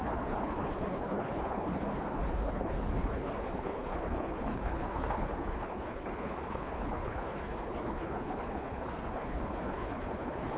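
Steady outdoor background noise, a low rumble with hiss, and one faint tick about halfway through.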